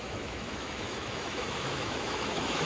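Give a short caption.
Small sea waves washing in over rocks and a pebble shore.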